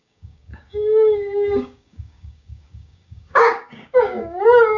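Doberman whining, anxious at the balloons around him: a steady high whine about a second in, a short sharp bark at about three and a half seconds, then a wavering whine that rises and falls near the end.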